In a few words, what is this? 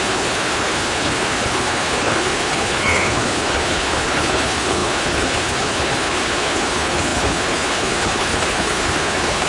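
rain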